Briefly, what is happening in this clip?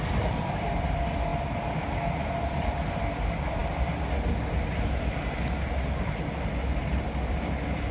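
Passenger train running at speed, heard from inside the carriage.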